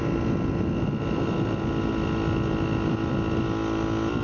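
Engine of a vintage Monark M400 motorcycle running at a steady cruising speed under way, with wind rumble on the microphone. The engine note drops slightly in pitch near the end.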